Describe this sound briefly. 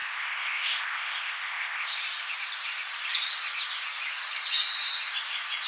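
Songbird singing.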